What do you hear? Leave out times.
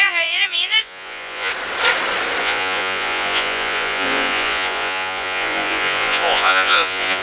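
Rally car engine pulling hard through the gears on a snowy stage.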